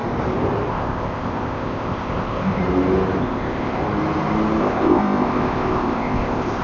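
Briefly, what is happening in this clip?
Road traffic noise.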